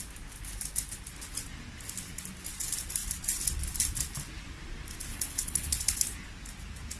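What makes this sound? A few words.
makeup sponge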